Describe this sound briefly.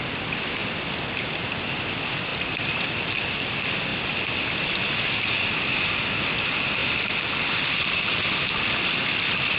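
Rain-swollen river water rushing and churning through small rapids around a kayak at water level.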